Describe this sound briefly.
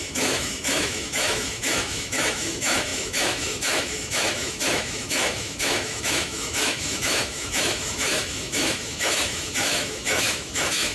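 Rapid, forceful exhalations through the nose in yoga pulse breathing (kapalabhati).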